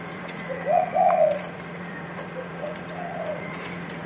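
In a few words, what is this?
dove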